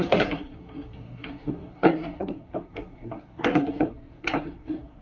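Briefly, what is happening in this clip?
A motorcycle's black plastic rear fender section being worked free and lifted off: irregular knocks, clicks and scrapes of the panel against the frame and wheel.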